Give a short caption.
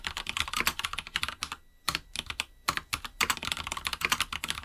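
Fast, continuous typing on a MonstarGear NINJA87 BT tenkeyless mechanical keyboard with an aluminium plate and lubed Gateron Yellow switches.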